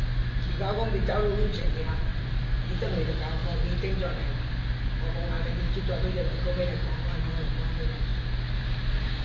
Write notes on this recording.
Tourists, Chat, Air conditioning sound, Opposite the plant noise